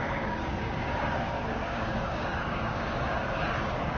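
Steady wind rumble buffeting the microphone on the deck of a ship under way, with a faint steady whine above it.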